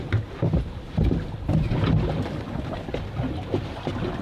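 Handling noise on a small fishing boat: irregular knocks and thumps over steady wind and water noise.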